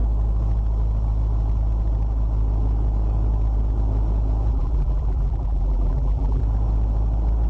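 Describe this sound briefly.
Cessna 172/180 Skyhawk's piston engine and propeller droning steadily, heard from inside the cockpit on approach.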